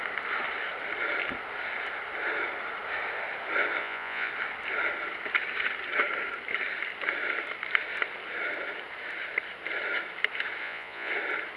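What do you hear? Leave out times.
Mountain bike ridden over a dirt and gravel trail, picked up by a handlebar-mounted camera.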